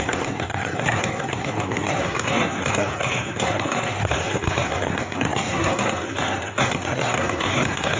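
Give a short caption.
Speed bag being worked fast and without a break, the bag rattling against the rebound platform in a rapid rolling patter of hits.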